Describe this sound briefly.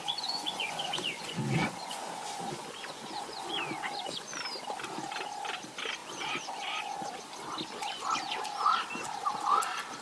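Wild birds chirping and calling.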